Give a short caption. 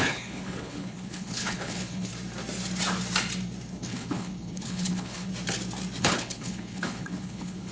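Unboxing: a cardboard box and its flaps handled, plastic wrapping crinkling and rustling, and packing paper and polystyrene shifted, with many sharp knocks and clicks. A steady low hum runs underneath.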